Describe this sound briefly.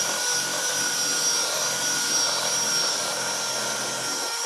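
Electric hand mixer running on high, its beaters whipping chocolate frosting in a glass bowl: a steady motor whine at one even pitch.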